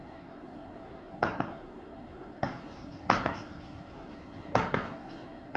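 Chalk writing on a chalkboard: about six sharp taps and short scratches of the chalk, each fading quickly, spaced irregularly.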